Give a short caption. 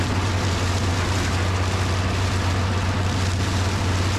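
International 1256 tractor's turbocharged six-cylinder diesel running steadily under load with a deep, unbroken hum. Over it comes the rushing hiss of the PTO-driven International stalk chopper's flails shredding standing corn stalks.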